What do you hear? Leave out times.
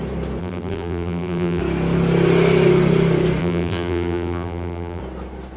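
A motor vehicle engine running.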